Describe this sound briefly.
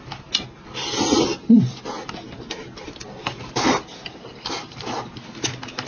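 Instant noodles being slurped from a paper cup in several separate noisy slurps, with small clicks of chopsticks.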